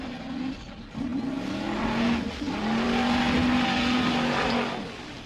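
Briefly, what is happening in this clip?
Formula off-road buggy's engine revving hard as it climbs a steep dirt slope.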